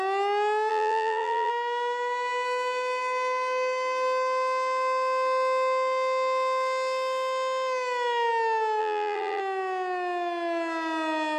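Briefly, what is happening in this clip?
ASC T-121 AC/DC outdoor warning siren sounding a test blast: it finishes winding up.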